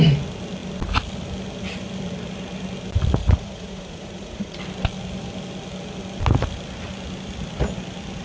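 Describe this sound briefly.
Scattered sharp clicks and taps of an Allen wrench and a screwdriver working on the metal handle parts of a single-handle chrome kitchen faucet as it is taken apart, with a few louder knocks among them. A faint steady hum runs underneath.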